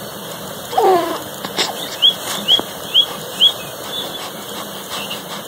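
A young baby gives one short coo that falls in pitch, about a second in. Then come four quick, high, rising chirps of a bird, about two a second.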